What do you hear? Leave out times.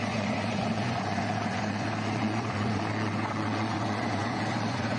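Westland Sea King helicopter hovering low, its rotor and turbines making a loud, steady drone that holds level throughout.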